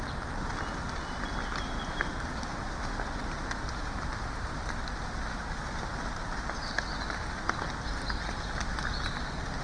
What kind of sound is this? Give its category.
Soundscapes > Nature